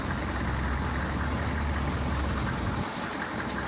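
Toyota Fortuner's diesel engine running slowly as the four-wheel drive crawls down a steep rutted decline. The low rumble drops away about two and a half seconds in.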